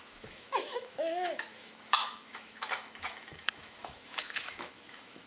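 Toddler belly laughing in repeated bursts, with a high squealing laugh that rises and falls about half a second in.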